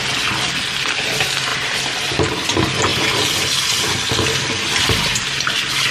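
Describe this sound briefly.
Kitchen tap running into a stainless steel sink onto canned chickpeas in a metal colander. Fingers stir the chickpeas, adding small clicks and rattles over the steady rush of water.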